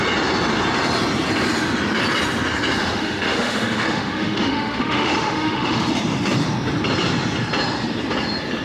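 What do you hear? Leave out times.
Intermodal freight train passing at speed: the loud clatter of steel wheels on the rails, with regular clicks.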